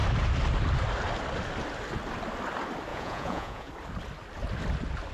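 Wind buffeting the microphone, heaviest in about the first second, over sea water washing against the rocks.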